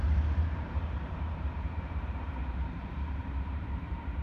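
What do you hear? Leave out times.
Freight train with a rear diesel locomotive rolling past.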